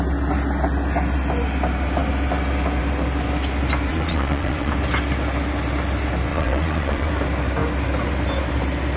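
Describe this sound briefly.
Kobelco SK210LC hydraulic excavator's diesel engine idling steadily.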